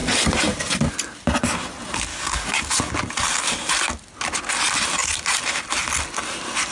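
A yellow padded plastic mailer bag being handled and cut open with scissors: irregular crinkling and rustling of the bag with scattered sharp snips and clicks.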